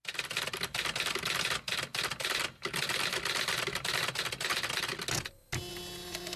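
Typewriter keys clacking in a rapid run for about five seconds. After a short break comes a steady, pitched hum.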